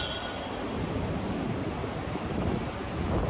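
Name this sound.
street traffic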